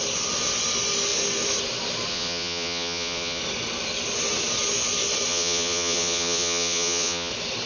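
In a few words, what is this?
sanding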